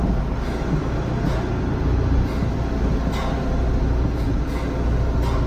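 Steady low machinery drone in an underground mine, with faint regular steps about once a second.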